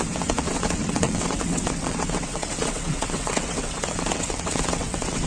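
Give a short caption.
Gentle rain falling steadily on trees, lawn and paving: an even hiss of many fine drops.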